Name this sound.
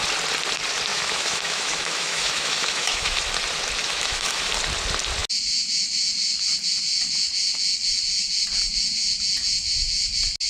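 frying pan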